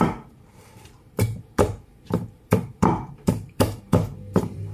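A pestle pounding avocado in a bowl: one knock just after the start, a short pause, then a steady run of knocks at about two and a half a second as the avocado is mashed.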